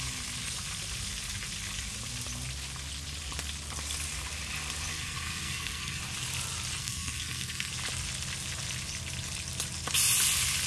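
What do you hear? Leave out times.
Steady sizzling hiss of food frying.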